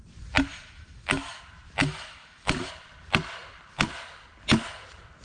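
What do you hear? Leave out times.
Steady, evenly paced axe blows on a log being split lengthwise for boards.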